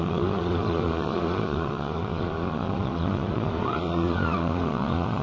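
Bumper boats' small motors running steadily, a low, even engine hum. Faint short high chirps sound above it, and a brief rising-then-falling whistle comes about three and a half seconds in.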